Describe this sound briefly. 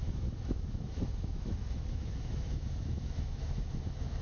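Harley-Davidson touring motorcycle's V-twin engine running steadily at highway cruising speed, heard from the rider's seat.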